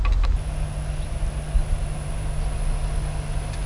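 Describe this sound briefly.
Electric Krot motor-cultivator, driven through a frequency converter, running under load as it pulls a plough through soil: a steady high-pitched whine over a low hum.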